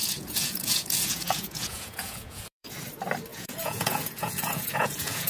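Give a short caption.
Mustard seeds and green chillies being ground on a flat stone slab (shil-nora) with a hand-held grinding stone: repeated rough scraping, gritty strokes of stone on stone.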